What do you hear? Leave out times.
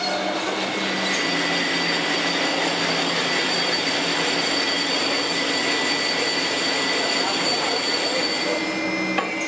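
Steady din of foundry machinery.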